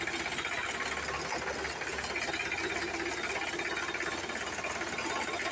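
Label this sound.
tractor engine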